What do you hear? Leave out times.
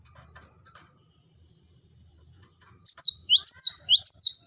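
Cinereous tit singing. It gives two short bursts of its high, sharp, quickly repeated notes, each note falling steeply.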